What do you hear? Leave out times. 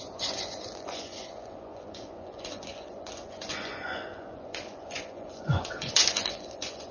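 Tape measure handled against a window frame.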